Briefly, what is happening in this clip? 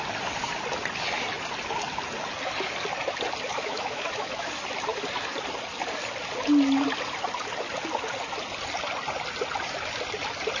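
Shallow stream water trickling steadily over rocks.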